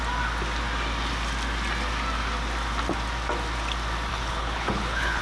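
Sundae and vegetables stir-frying in a deep metal pan: a steady frying sizzle over a low hum, with a few sharp clicks of the wooden spatula against the pan around the middle.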